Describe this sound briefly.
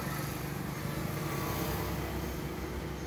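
A steady low motor hum with no breaks, after a voice that trails off in the first moment.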